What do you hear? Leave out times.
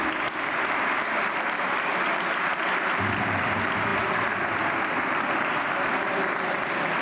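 Audience applauding.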